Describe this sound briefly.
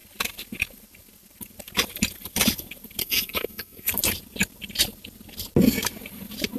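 Biting into and chewing a crisp nori-wrapped soft-shell crab hand roll: mostly faint, scattered crunches and wet mouth clicks.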